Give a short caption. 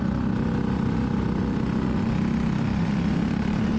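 Racing kart's flathead single-cylinder engine, heard on board, running hard through laps. Its pitch rises and falls as the driver lifts and gets back on the throttle through the corners, with other karts' engines running close by.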